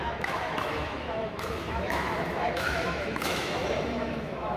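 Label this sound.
pickleball paddle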